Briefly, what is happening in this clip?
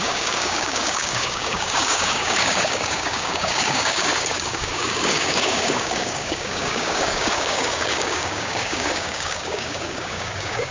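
Small sea waves lapping and washing over shoreline rocks.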